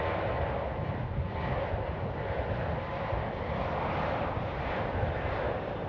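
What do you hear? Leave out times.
Boeing 737-800's CFM56 turbofan engines spooling up to takeoff thrust for the takeoff roll.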